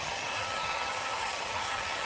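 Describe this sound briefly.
Handheld leaf blower switched on and running flat out, a steady rush of air with a high whine over it, blowing upward to hold an inflated beach ball aloft.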